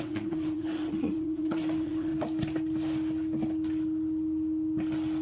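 A steady single-pitched hum runs throughout, with a few soft taps and squelches of hands mixing seasoning into raw chicken wings in a plastic bowl.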